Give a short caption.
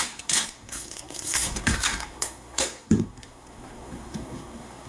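Nikon FE2 35mm film camera being loaded with film and readied: a run of irregular, sharp mechanical clicks and clacks from its back door, film-advance mechanism and dials, several of them loud.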